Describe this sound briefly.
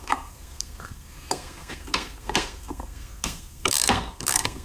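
Hand work on a Predator 420 cc engine's plastic air filter housing as it is unbolted and pulled off to bare the carburetor.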